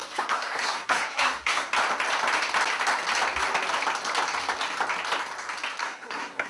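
Audience applauding: many hands clapping loudly together, starting all at once and dying away near the end.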